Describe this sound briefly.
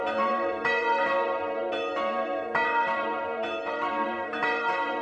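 Swinging church bells, the peal of three (two cast by Rincker in 1952 tuned to a' and one cast by Johann Peter Bach in 1759 tuned to c-sharp''), ringing together close up in the belfry.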